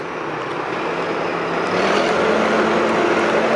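Backhoe loader's diesel engine running close by, a loud steady mechanical noise that grows louder about one and a half seconds in, with a steady low hum joining it.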